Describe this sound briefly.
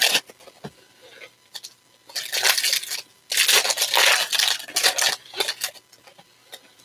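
Foil trading-card pack wrappers being torn open and crinkled by hand, in irregular bursts of tearing and rustling.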